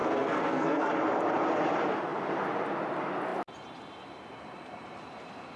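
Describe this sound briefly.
Twin-engine jet airliner passing low overhead on landing approach with its gear down.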